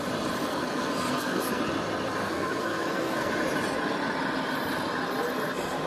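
Steady busy-hall ambience: the murmur of many voices over a steady engine-like hum, with no single sound standing out.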